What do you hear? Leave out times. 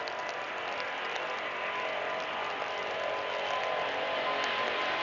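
Airbus A350-900's Rolls-Royce Trent XWB engines at takeoff thrust during the takeoff roll on a wet runway: a steady whine over a rushing noise that grows louder as the jet approaches.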